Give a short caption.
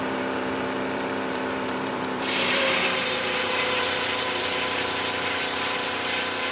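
A homemade circular sawmill with an engine running steadily, its big circular blade ripping through a log in two long cuts.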